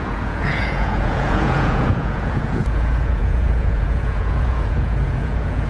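Steady low rumble of engine and road noise inside a moving manual-transmission car's cabin, growing a little stronger about two and a half seconds in.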